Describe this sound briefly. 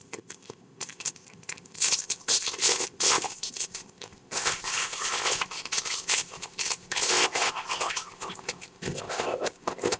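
Foil trading-card pack wrappers being torn open and crinkled by hand, in a string of short rips and rustles.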